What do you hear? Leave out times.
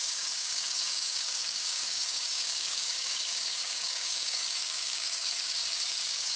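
Stuffed cabbage rolls frying in hot oil in a large pot: a loud, steady, high-pitched sizzle.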